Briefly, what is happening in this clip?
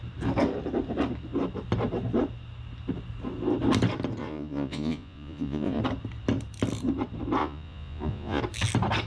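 Hands and tools working a small boat fuel-line fitting apart on a bench.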